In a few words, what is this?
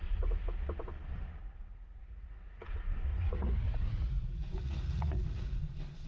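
trampoline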